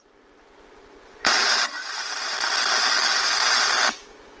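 Electric welding arc laying a tack weld on steel: one steady hiss of about two and a half seconds that starts sharply about one and a half seconds in and cuts off abruptly.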